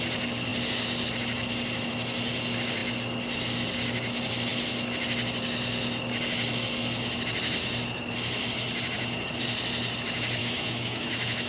Soundscapes > Nature
Raleigh Suburbs
High quality recording of a typical Raleigh night. Hot, humid summer evening, with the distant sounds of critters in the forest, and the gentle hum of a suburban air-conditioner in the background. Recorded with a Tascam DR-100mkii, processed in Pro Tools